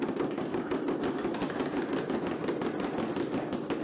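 Three handmade drums, plastic buckets with packing-tape heads, beaten hard and fast with empty plastic PET bottles. The many overlapping hits make a loud, dense, unbroken clatter.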